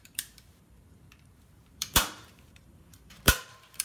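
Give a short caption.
Sharp clicks and knocks of a plastic transducer mounting bracket being handled and fitted against the jon boat's aluminum hull.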